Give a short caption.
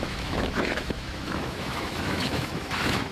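Polycotton canvas of a tent-Mark Design Circus TC tent rustling and flapping as it is pulled from its bag and spread out, a string of rough swishes.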